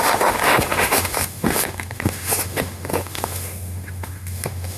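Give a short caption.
1/10-scale Redcat Gen 8 RC rock crawler working up loose gravel. First comes a run of sharp clicks and clatters of stones under the tyres.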